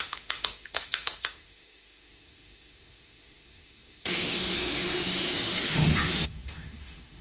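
A quick run of wet, squishy clicks as face cleanser is rubbed into a lather between the hands. Then a water tap runs steadily for about two seconds and stops abruptly.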